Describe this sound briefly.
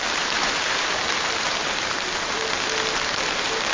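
Steady rain falling.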